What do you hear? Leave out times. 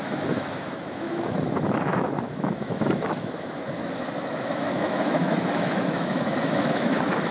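A CN freight train's cars rolling past steadily, the wheels clicking over rail joints.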